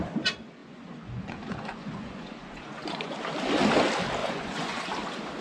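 Squid rings and garlic cooking in olive oil in a pan, a watery bubbling sizzle that swells and is loudest about four seconds in. A single sharp click sounds about half a second in.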